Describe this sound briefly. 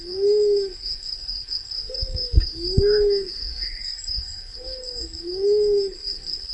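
Black-naped fruit dove calling.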